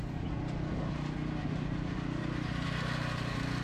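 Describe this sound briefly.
A pressure washer's engine running steadily.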